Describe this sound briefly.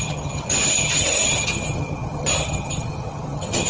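Irregular metal-on-metal knocks and clinks on the steel tubing of a greenhouse hoop frame, about ten strikes, each leaving a short ringing tone.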